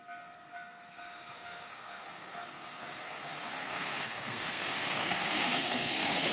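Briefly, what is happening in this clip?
Container freight train hauled by an EF81 electric locomotive passing close by.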